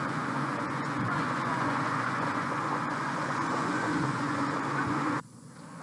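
Town street noise with car traffic passing, recorded on old home-video tape. It cuts off abruptly about five seconds in and comes back as quieter street sound.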